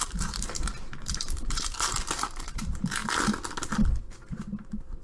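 Foil wrapper of a basketball trading-card pack crinkling and tearing as it is pulled open by hand: irregular crackling, loudest about two and three and a half seconds in.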